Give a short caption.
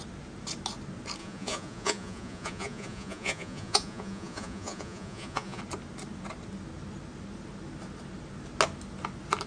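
Small metal tool scraping and prying pressed eyeshadow out of a plastic palette, giving irregular sharp clicks and taps as the powder cakes crack and crumble into a glass dish.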